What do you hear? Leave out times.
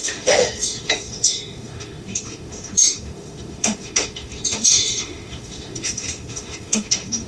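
Scattered light clicks, taps and small rattles of ceiling fan wires and the fan's plastic and metal motor housing being handled at the ceiling mounting bracket.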